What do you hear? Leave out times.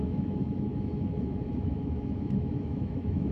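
Airbus A320 cabin noise at a window seat over the wing, in flight on descent: a steady roar of the engines and rushing air with a deep rumble.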